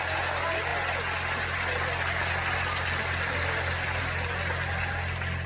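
A steady low mechanical hum, like an engine idling, under an even background hiss, with no speech.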